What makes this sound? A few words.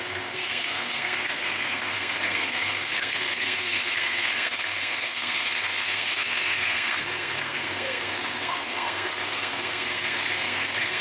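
frying food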